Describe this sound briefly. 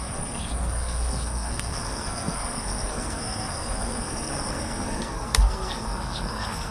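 Outdoor summer ambience.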